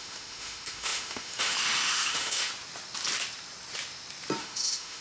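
Footsteps crunching through dry fallen leaf litter: irregular crunches, the loudest about one and a half seconds in.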